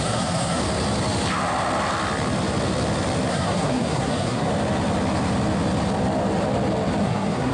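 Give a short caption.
Twin Garrett T76 turboprops of a North American Rockwell OV-10B Bronco running steadily while it taxis, a loud propeller drone under a high turbine hiss.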